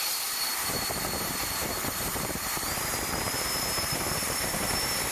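Electric ducted fan running on a test stand, blowing through a carbon-fibre thrust-vector nozzle: a steady rush of air with a high whine that steps up slightly in pitch about halfway through.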